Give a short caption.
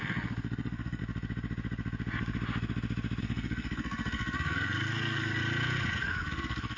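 Yamaha snowmobile engine running while riding.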